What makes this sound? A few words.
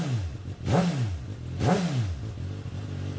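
motorcycle exhaust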